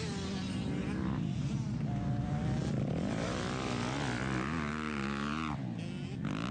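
An engine running, its pitch rising and falling repeatedly, with a brief drop near the end.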